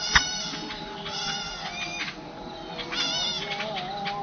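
Goats bleating faintly, three short wavering bleats, over the distant Islamic call to prayer, a long, slowly wavering chanted voice.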